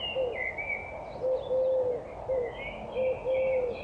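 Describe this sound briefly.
Several songbirds chirping and twittering in a faint evening chorus, while another bird gives a low call in repeated series of several notes, over a steady background hiss.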